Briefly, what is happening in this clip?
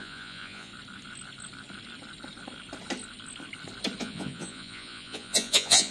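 Disposable diaper being handled on a baby monkey.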